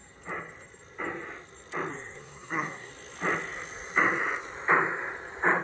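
Garden-scale model steam locomotive chuffing in a steady rhythm of about one and a half chuffs a second as it runs past. The chuffs grow louder as the engine draws nearest, about two thirds of the way in.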